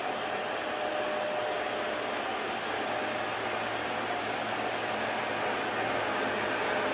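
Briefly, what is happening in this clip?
Bissell TurboClean PowerBrush Pet compact carpet cleaner running steadily, a constant motor and suction drone with a faint high whistle, as it cleans a stained rug.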